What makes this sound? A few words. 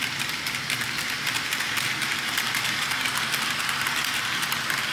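model train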